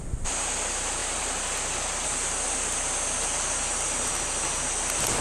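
Steady outdoor hiss with an even high-pitched band; near the end a few faint crackles as dry twigs catch fire.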